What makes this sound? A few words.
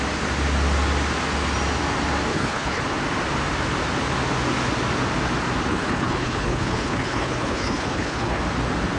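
road traffic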